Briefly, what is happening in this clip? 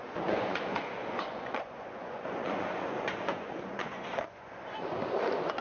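Skateboard wheels rolling on hard ground with a steady rushing sound, punctuated by about eight sharp clacks and knocks of the board hitting the ground.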